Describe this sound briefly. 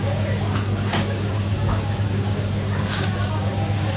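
Tantuni meat frying in oil on a wide shallow pan, a steady sizzle with scattered sharp clicks of metal utensils against the pan. A steady low hum runs underneath.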